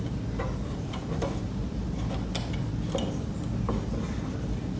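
A ring light tripod stand's leg joints and tube sections clicking and knocking irregularly, several light clicks a second or so apart, as the stand is unfolded and extended by hand.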